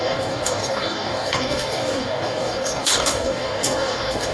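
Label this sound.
wire cutters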